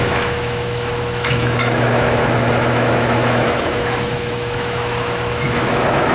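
Steady background hum with a faint high steady tone over an even hiss, and two faint clicks about one and a half seconds in.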